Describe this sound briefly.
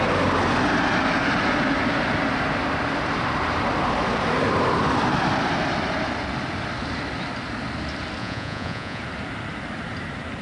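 Road traffic: two vehicles pass by.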